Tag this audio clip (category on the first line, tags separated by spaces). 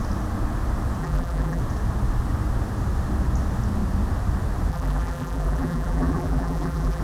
Soundscapes > Nature
soundscape alice-holt-forest field-recording raspberry-pi natural-soundscape meadow phenological-recording nature